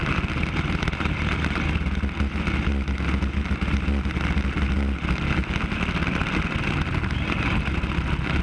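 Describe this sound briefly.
Racing kart engine running hard at speed, heard from on board, its note shifting lower and higher as it works through the corners.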